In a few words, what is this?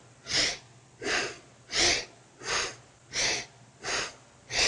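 breathing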